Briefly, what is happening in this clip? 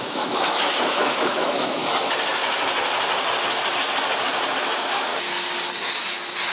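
High-velocity pet dryer blowing a steady hiss of air through a Great Pyrenees' thick coat, the hiss brightening and dulling as the nozzle is moved over the dog.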